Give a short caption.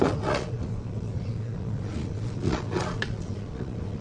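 Chef's knife slicing raw sirloin steak into thin strips on a cutting board: soft drawing strokes through the meat, with a few sharp knocks of the blade on the board.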